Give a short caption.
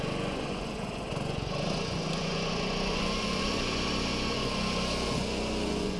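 LML Star 200 scooter's two-stroke single-cylinder engine running through a Leo Vince Sito exhaust, a fairly even engine note.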